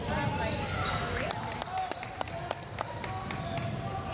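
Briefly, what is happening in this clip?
Sounds of a basketball game in a large, echoing gymnasium: overlapping, indistinct voices of spectators and players, with a basketball bouncing on the hardwood floor.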